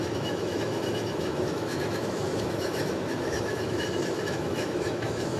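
A steady, even rumbling noise.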